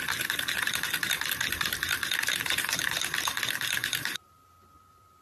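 Fast typing on a keyboard, a quick run of clicking keystrokes that stops abruptly about four seconds in.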